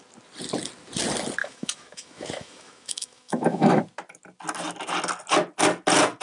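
Light scraping and handling of a wooden shelf support, then a cordless impact driver driving a screw through it into the cabinet side in a series of short bursts. The motor whine starts about three and a half seconds in, and the bursts come closer together and run longer toward the end.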